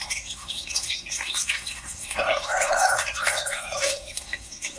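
Battered tofu and mushroom pieces deep-frying in hot oil, a quiet sizzle full of small, irregular crackling pops. A faint wavering sound rises under it for a second or two about halfway through.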